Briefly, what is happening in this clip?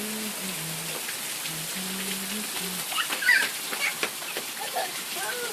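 Heavy rain falling steadily on pavement and gravel, with short voices and higher-pitched calls breaking in now and then.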